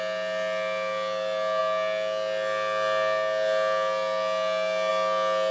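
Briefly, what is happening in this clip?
Federal Signal Thunderbolt 1000T tornado siren sounding a steady alert tone as a chord of two held pitches. The sound swells and fades slowly as the horn rotates.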